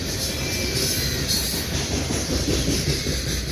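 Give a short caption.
Freight train cars rolling past.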